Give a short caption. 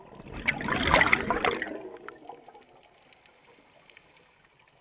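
Scuba diver breathing through a regulator underwater.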